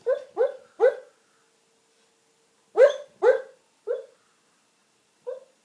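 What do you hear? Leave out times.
A sleeping dog barking in its sleep while dreaming.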